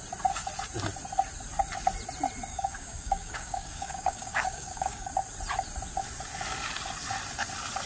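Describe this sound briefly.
Night-time insect chorus: a steady high-pitched buzz with a lower, rapidly pulsing trill, and a few faint clicks.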